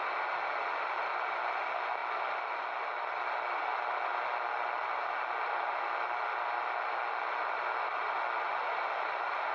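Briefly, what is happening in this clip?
Steady static hiss from a CB radio's speaker with the squelch open.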